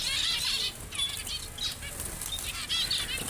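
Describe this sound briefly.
A mixed flock of caged finches, Bengalese (society) finches among them, chirping and calling over one another, with occasional wing fluttering.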